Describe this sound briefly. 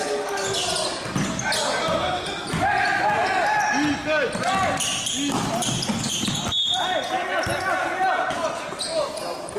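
Basketball game sound in a gymnasium: the ball bouncing on the hardwood court amid many short impacts, with players' voices calling out, all echoing in the large hall.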